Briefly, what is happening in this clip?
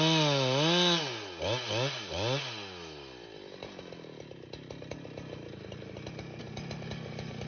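Husqvarna 395XP two-stroke chainsaw at full throttle cutting wood, its pitch wavering and dipping as the chain bites. It comes in bursts.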